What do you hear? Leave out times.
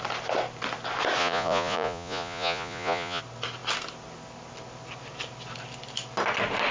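Packaging rustling and small clicks and knocks as a small accessory box is opened and its plastic and metal mount is handled on a wooden table, in irregular clusters, with a faint steady low hum underneath.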